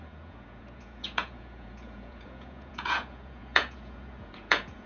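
Metal spoon clinking and scraping against a plate as rice is stirred and mixed, about six short irregular clinks, with a steady low hum underneath.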